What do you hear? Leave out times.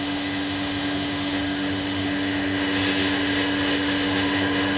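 Electric vacuum pump running with a steady hum, pulling a vacuum on a chamber where plywood soaks in stabilising resin.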